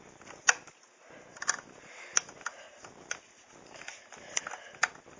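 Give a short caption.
Irregular sharp clicks and light knocks of a screwdriver and hands working a screw out of the plastic stock of a UTG tri-shot airsoft shotgun.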